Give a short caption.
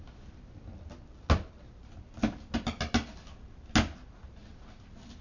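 Cardboard shipping box being opened by hand: scattered knocks and clicks as the packing tape is cut and picked at.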